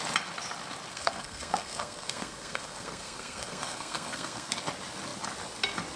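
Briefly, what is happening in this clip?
Chapagetti instant noodles boiling in a pan of water: a steady bubbling hiss, with chopsticks stirring and clicking against the pan now and then.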